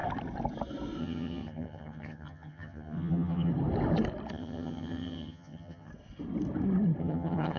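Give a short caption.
Scuba diver breathing through a regulator underwater.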